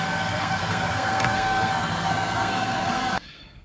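Steady whirring hiss with a faint hum, as of a MIG welder's cooling fan running after welding; it cuts off abruptly near the end.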